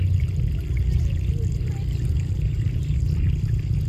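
Steady low rumble of wind on the microphone, with a few faint bird chirps scattered through it.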